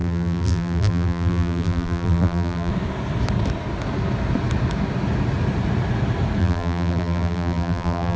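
Steady low background rumble with a few faint clicks in the first half; no guitar is being played.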